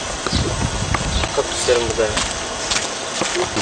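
Irregular soft footsteps and knocks on a path, with a brief faint voice in the distance a little before halfway.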